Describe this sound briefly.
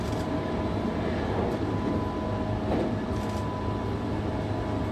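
JR West 221 series electric train running at speed, heard from inside: a continuous rumble of wheels on rail under a steady whine, with scattered faint clicks.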